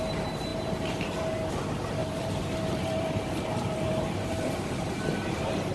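Rail station concourse ambience: a steady low rumble with a faint steady whine that fades in and out.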